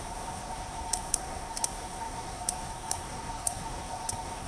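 Sharp, irregularly spaced clicks, about eight in five seconds, from a pen stylus tapping the writing surface while figures are written and underlined. A faint steady electrical hum runs underneath.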